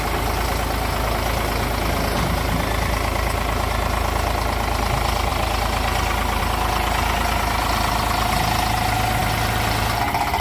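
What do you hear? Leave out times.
Heavy diesel engines of a JCB 3DX backhoe loader and a tractor running steadily at work, a constant low drone with the engine note rising and falling under varying load.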